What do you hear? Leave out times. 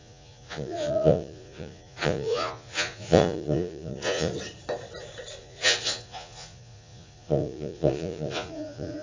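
Wooden puzzle pieces clacking and knocking against a wooden inset puzzle board and tabletop as a child handles and fits them in, in sharp irregular knocks scattered throughout.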